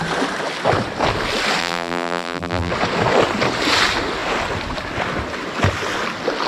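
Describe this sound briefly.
Small sea waves lapping and splashing against the shore in irregular surges, with wind buffeting the microphone.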